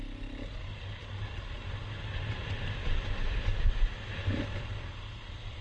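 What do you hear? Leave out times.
Off-road motorcycle engine.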